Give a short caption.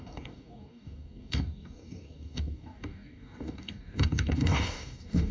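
Scattered metallic clicks and taps from a new ignition lock cylinder and its key being worked into a tight steering-column housing by hand.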